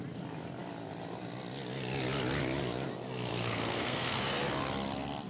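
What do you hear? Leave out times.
Racing underbone motorcycles running hard past the track edge, the engine pitch rising and falling with throttle and gear changes.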